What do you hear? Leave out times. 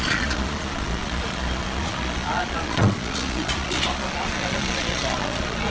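Steady low rumble of a gas wok burner and the street around it.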